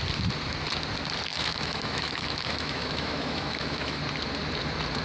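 A quick run of light crackles and ticks lasting about two seconds, then thinning out, over a steady high hiss.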